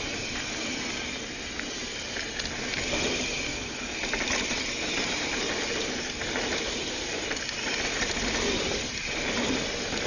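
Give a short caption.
A mountain bike being ridden along a dirt trail: tyre noise and a steady rattle and clicking from the bike, with wind hiss on the microphone.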